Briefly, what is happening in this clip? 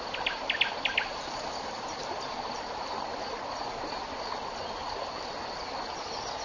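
Forest river water flowing steadily.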